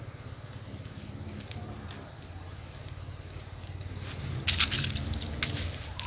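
Dry leaves and grass rustling and crackling, starting about two-thirds of the way in and getting louder, over a low steady rumble.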